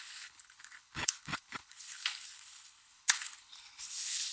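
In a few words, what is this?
canvas sheet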